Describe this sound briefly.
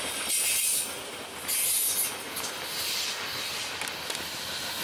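A loaded freight train's cars rolling past with wheels squealing and a clickety-clack over the rails.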